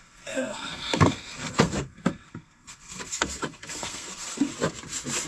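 Plastic firewall splash guard being worked into place around the wiring and steering column of a side-by-side: irregular knocks, clicks and scraping of plastic against the machine, with the loudest knock about a second in.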